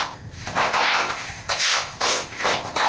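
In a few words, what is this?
plastering trowel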